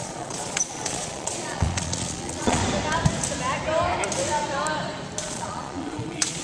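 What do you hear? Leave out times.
Repeated slaps and thuds on a wooden gym floor from long jump ropes being turned and children jumping, with children's voices ringing in the large hall.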